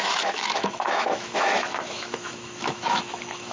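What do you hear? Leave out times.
Maremma sheepdog puppy eating from a small plastic tub: a fast, irregular run of clicks and smacks from its mouth and the tub.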